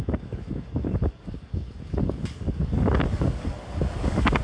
Soundscapes > Urban
Wind and Bells on a Greek Island
Greek Island Wind and Bells- Tinos